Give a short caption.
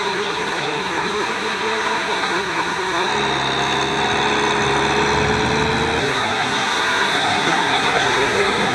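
Kubota M6040SU tractor's diesel engine running steadily under load as it pulls a rear rotary tiller through paddy mud, with a whine that wavers slightly in pitch.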